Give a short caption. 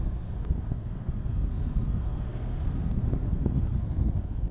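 A 4x4 driving along a sandy, stony dirt track: steady low rumble of engine and tyres, with wind buffeting the microphone of a hood-mounted camera.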